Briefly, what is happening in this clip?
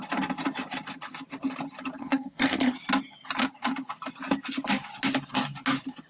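Plastic back cover of a Dell LED monitor pressed home by hand: a quick run of clicks and snaps as its clips latch.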